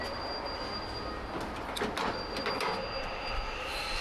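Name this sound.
handling noise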